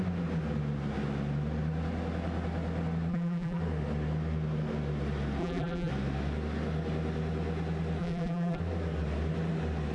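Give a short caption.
Koenigsegg Agera RS's twin-turbo V8 idling steadily.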